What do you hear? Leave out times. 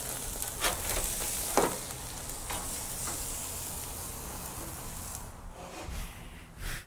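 King mackerel steaks sizzling on a gas grill set to high heat, with a metal spatula now and then clicking and scraping on the grates as the steaks are turned.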